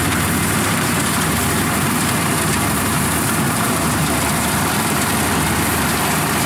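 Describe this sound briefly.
Kubota DC70 combine harvester running steadily under load while it cuts and threshes ripe rice: a constant diesel engine note with the clatter and rush of the cutter and threshing drum.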